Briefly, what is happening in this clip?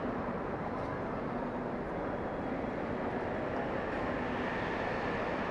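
Steady rumbling noise of a large airport terminal hall, heard while walking through it, with no single event standing out.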